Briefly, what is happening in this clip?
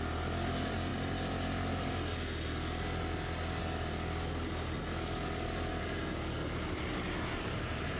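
A 200cc ATV engine running steadily as the quad rides along, heard from the handlebar-mounted camera.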